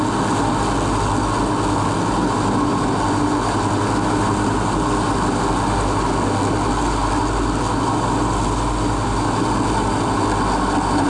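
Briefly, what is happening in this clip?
Husqvarna Rider R214 TC ride-on mower running steadily, its 586 cc Loncin twin-cylinder engine under load while the three-blade front deck mulches slightly long grass.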